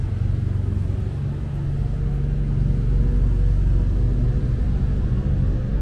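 Low, steady rumble of a motor vehicle's engine, growing louder about two seconds in.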